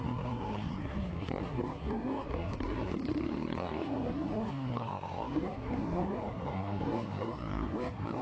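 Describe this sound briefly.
Dirt bike engine heard from the rider's position, revving up and down over and over as the rider accelerates, shifts and backs off around a motocross track.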